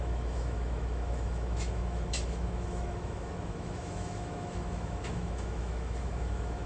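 Steady low hum inside a stationary CTA rapid transit railcar, its onboard equipment running while the train stands at the platform. There are three short sharp clicks, about one and a half, two and five seconds in.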